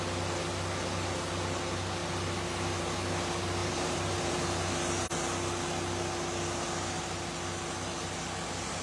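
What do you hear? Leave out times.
Portable bandsaw sawmill running and sawing a squared log.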